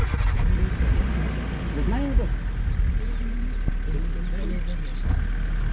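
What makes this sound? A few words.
jeep engine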